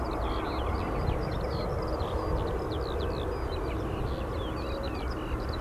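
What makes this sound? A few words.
jet airliner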